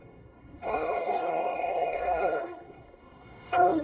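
Commuter train's multi-note horn chord sounding as the train comes through the station. There is a long blast of about two seconds beginning about a second in, then a short, louder blast near the end that drops in pitch as the train passes, over the rumble of the train.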